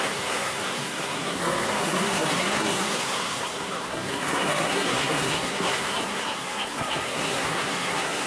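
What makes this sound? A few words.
ocean waves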